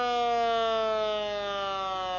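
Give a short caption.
The siren of a 1953 American LaFrance fire truck winding down after being sounded: one long tone with rich overtones, its pitch falling slowly and steadily as it gets gradually quieter.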